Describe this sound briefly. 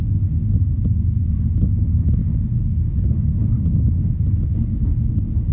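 Steady low rumble of an ED4M electric multiple unit in motion, heard inside the passenger car, with faint small clicks and rattles.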